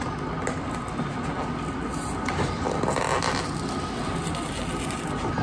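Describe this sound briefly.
Cardboard packaging being worked open by hand: scattered small clicks and scrapes.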